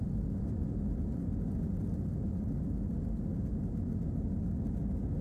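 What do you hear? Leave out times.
Jet airliner cabin noise heard from a window seat over the wing: a loud, steady low rumble of the engines as the plane moves along the runway.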